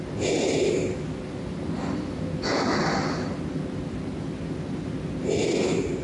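A sleeping wolfdog breathing slowly, with three soft breaths about two and a half seconds apart.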